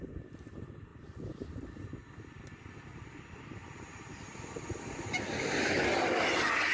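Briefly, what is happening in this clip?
Passenger train passing a level crossing at speed.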